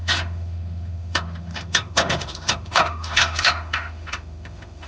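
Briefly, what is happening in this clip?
Sharp irregular clicks and clacks of a louvered metal generator-compartment access door being unlatched, rattled and swung open, in two clusters. A steady low hum runs underneath.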